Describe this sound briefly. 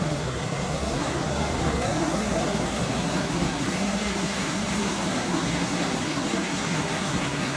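A double-decker bus passing close with tyres hissing on a wet road.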